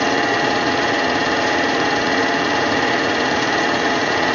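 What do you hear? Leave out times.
Film projector running.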